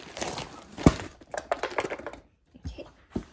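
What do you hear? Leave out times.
Rustling and knocking as a long cardboard box is handled and a plastic-wrapped rolled canvas is slid out and set down.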